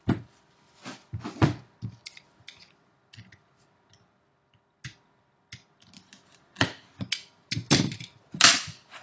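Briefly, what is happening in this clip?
Gloved hands handling a cardboard trading-card hobby box and the card case inside it: scattered taps, knocks and rustles as the lid is opened and the case is lifted out, with a few sharper knocks among them.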